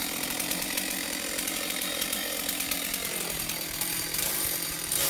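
Chainsaw running steadily, held overhead and cutting into tree branches.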